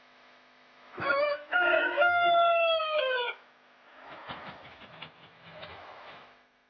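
A gamefowl rooster (ayam bangkok type) crowing once, about two seconds long: a short first note, then a long held note that drops in pitch at the end. Fainter short clucks follow.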